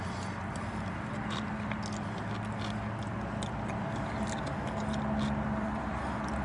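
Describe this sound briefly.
A person biting and chewing crunchy chips.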